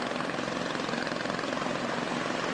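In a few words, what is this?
motor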